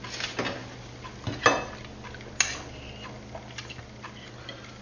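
A metal spoon scraping and clinking as shepherd's pie is scooped out of a baked sugar pumpkin: a few soft scrapes, then two sharp clinks about a second apart, followed by faint light taps.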